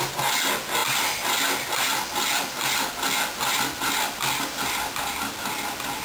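Steel ball rolling back and forth in a V-shaped metal track, a rolling rumble with a click about two or three times a second, growing fainter as the ball loses energy and slows.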